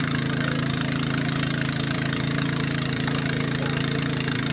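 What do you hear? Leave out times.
A small engine running steadily with an even, unchanging drone.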